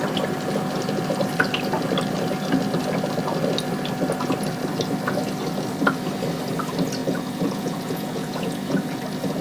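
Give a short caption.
Aquarium filter water bubbling and trickling steadily, with many small scattered pops and drips over a faint steady hum.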